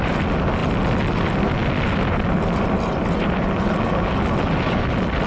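Steady wind buffeting the microphone of a moving rider, with the low rumble of wheels rolling over an asphalt path.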